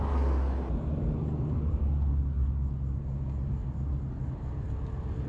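Wind rumbling on the microphone while cycling along a road, with motor traffic running steadily alongside.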